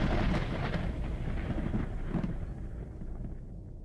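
Thunder rumbling with rain, fading steadily away, with two fainter cracks about half a second and two and a half seconds in.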